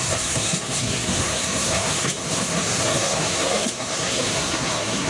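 GWR 3700 'City' class 4-4-0 steam locomotive No. 3717, City of Truro, running past with a coach: steady rumble and steam hiss, with the wheels knocking over rail joints a few times.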